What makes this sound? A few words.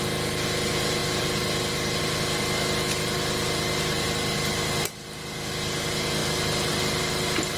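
ratchet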